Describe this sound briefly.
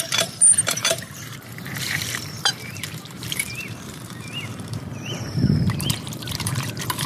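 Hands sloshing small fish in a steel bowl of water and lifting them out dripping.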